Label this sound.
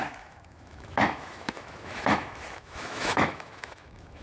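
wedge hammering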